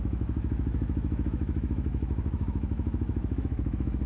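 Four-wheeler (ATV) engine idling steadily with a fast, even putter.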